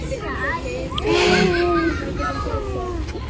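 Young children's voices chattering and calling out while they play, in short high-pitched bursts.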